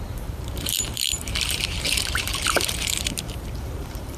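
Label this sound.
fish landing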